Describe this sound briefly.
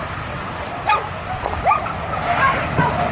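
Dogs barking and yipping in short high calls.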